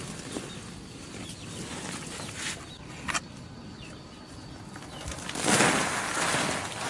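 Plastic tarp rustling as it is spread out, with a couple of sharp clicks, then peanuts in their shells poured from a woven basket onto the tarp: a loud rushing rattle from about five and a half seconds in, lasting nearly two seconds.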